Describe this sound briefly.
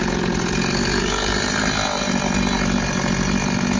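Chainsaw idling.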